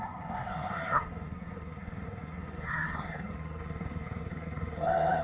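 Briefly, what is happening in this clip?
A boat's motor running steadily.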